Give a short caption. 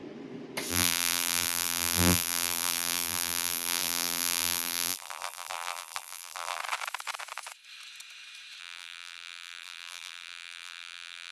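Plasma cutter cutting steel plate.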